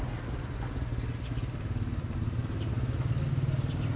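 A motor vehicle's engine running steadily, growing a little louder about two and a half seconds in.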